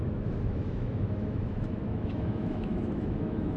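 Steady low rumble of room noise inside a large marble-clad monument interior, with a couple of faint clicks about one and a half seconds in.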